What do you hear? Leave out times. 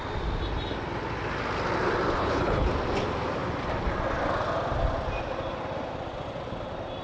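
Busy bus-stand traffic: buses and other vehicles running close by, with horns tooting in short tones and voices in the background.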